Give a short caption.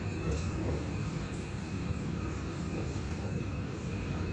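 Interior of an Alstom Citadis X05 light rail tram running along its track: a steady low rumble of wheels on rail.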